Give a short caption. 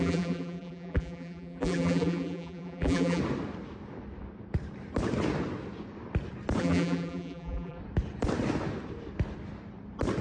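A 300-shot compound firework cake firing.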